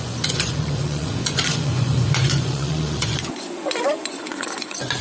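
Metal spoon stirring a cornstarch slurry in a small bowl, clinking against the bowl's sides again and again, with one sharper clink about two and a half seconds in. A steady low hum runs beneath and cuts off about three and a half seconds in.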